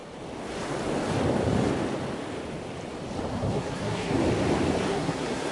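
A loud rushing whoosh that starts suddenly, builds, and swells twice, about one and a half seconds in and again about four and a half seconds in.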